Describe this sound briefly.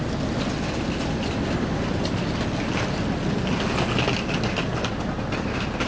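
Steady low rumble of the car ferry Okesa Maru's machinery as it berths.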